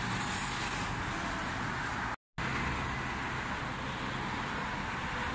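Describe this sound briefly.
Steady road traffic noise from cars, minibuses and motorbikes on a busy multi-lane road, with a low engine hum underneath.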